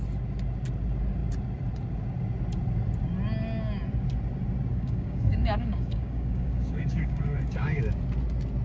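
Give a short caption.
Steady low rumble of a car driving, heard from inside the cabin.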